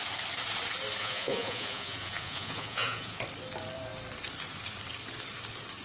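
Blended masala paste sizzling hard in hot butter in a kadhai, the sizzle dying down steadily as the paste cools the fat. A wooden spatula stirs through it, with a few sharp clicks and scrapes against the pan about two and a half seconds in.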